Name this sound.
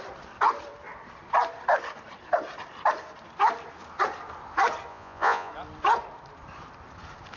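dog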